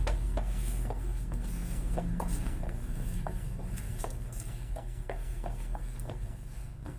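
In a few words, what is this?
clicks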